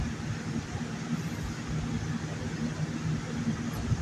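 A steady low hum with a faint hiss over it, unchanging and with no distinct events: background room noise.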